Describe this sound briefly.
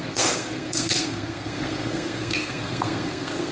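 An egg knocked against the rim of a stainless steel bowl to crack it.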